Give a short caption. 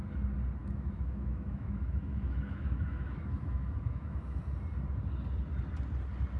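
Low, steady rumble of a BNSF diesel freight locomotive approaching at a distance.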